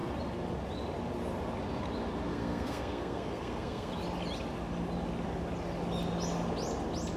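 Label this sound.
bird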